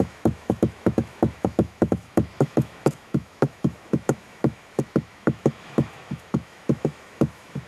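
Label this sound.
pebble taps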